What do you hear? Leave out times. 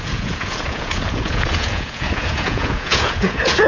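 Specialized Demo 8 downhill mountain bike rolling fast over a dirt trail: steady tyre rumble and rattle, with scattered sharp clicks and knocks.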